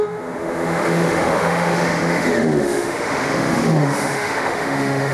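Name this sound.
diesel train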